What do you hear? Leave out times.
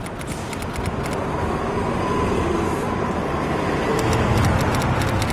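Rapid clicks of a typewriter-style typing sound, in two runs, over a steady rumbling background that grows louder.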